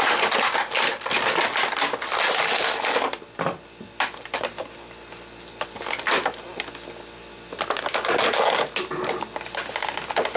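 Plastic and cardboard packaging rustling and crinkling as it is handled, with many sharp clicks. Busy for about four seconds, quieter with scattered clicks for the next four, then busy again.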